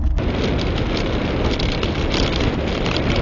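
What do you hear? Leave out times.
Steady rushing wind and road noise on a bicycle-mounted camera's microphone while riding.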